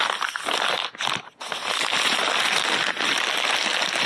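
Plastic poly mailer being cut with scissors and opened: short broken snips and crackles for the first second or so, then continuous crinkling of the plastic from about two seconds in as it is pulled open around the books.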